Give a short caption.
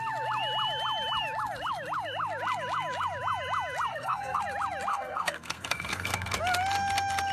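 Several emergency-vehicle sirens sounding together in a fast up-and-down yelp. At times a siren slides up and holds a steady wail before yelping again.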